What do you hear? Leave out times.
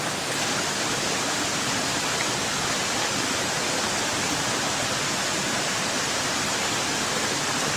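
Shallow rocky stream running steadily over and between boulders, an even rushing.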